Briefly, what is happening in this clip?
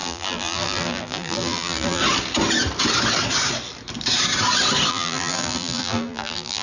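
A utility knife slicing through tensioned screen-printing mesh and its plastic sheet along the edge of an aluminium frame, a rasping, tearing cut in several long strokes with brief pauses.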